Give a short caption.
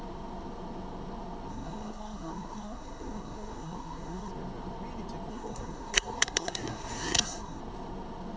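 Car's engine and road noise heard from inside the cabin, a steady hum.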